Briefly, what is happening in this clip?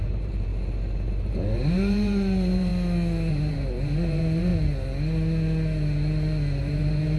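A small two-stroke chainsaw engine running, revving up high and settling back to a lower speed with brief dips in pitch.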